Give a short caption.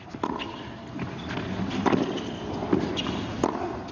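Tennis ball being hit back and forth in a doubles rally on a hard court.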